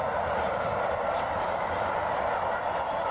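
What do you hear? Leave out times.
Freight train approaching and passing close by.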